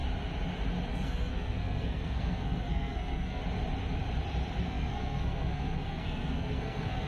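Elevated metro train running along the track, heard from inside the car: a steady rumble and hiss of wheels and motors, with no distinct wheel clicks.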